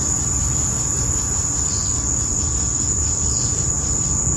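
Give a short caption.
Steady high-pitched insect chorus, a continuous trill that doesn't let up, over a low rumble.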